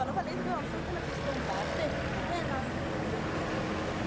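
Busy street ambience: steady traffic noise with scattered chatter from several voices.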